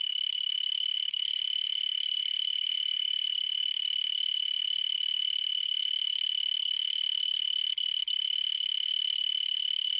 Cicadas with strong sound, after the rain, in park. Recorded with Zoom H5 (MHS6 - XY stereo head).
Área Metropolitana de Lisboa, Portugal